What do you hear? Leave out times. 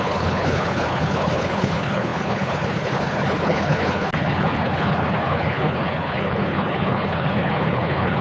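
Water falling thickly onto a shallow puddle on the ground, a steady loud splashing rush.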